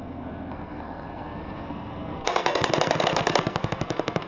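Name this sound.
helicopter cannon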